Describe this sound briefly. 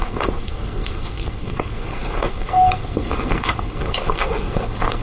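A person chewing and biting into chicken curry with rice. Wet mouth clicks and smacks come in a dense, irregular stream.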